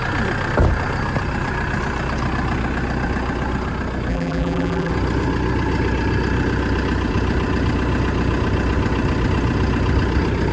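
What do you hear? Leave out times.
Kia Bongo pickup truck's engine idling steadily, with a few brief thumps along the way.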